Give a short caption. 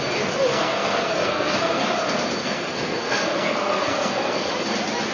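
A large football crowd singing together in the stands: long held chant notes, repeated over and over, above a steady roar of many voices.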